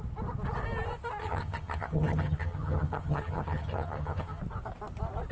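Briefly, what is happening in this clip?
Gamefowl chickens clucking in short, repeated calls.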